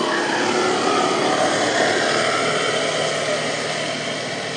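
Steady engine hum of a motor vehicle over a background hiss, swelling slightly in the middle and easing off.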